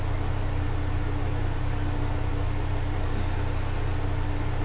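Steady low hum with a hiss of background noise and a faint constant tone, unchanging throughout; no speech.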